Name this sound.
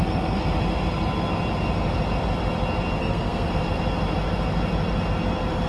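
diesel locomotive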